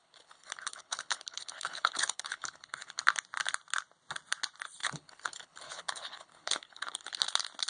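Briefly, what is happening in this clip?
Foil booster-pack wrapper crinkling and crackling as it is handled in the hands, a run of irregular small crackles.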